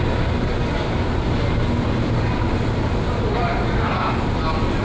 雲林溪美食廣場, Douliu City - food court
food court
Binaural recordings
Sony PCM D100+ Soundman OKM II